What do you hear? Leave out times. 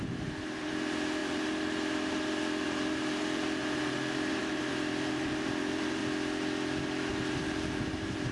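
Motorboat engine running steadily at speed while towing a rider.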